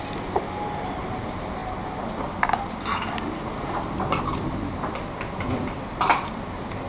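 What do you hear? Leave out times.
Plates, glasses and utensils clinking and knocking now and then, a handful of short sharp clinks, over the steady hum of a restaurant dining room.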